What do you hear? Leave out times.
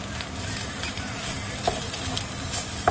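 Chanterelles and egg frying in a pan, sizzling steadily while being stirred, with a few sharp clicks of a utensil against the pan.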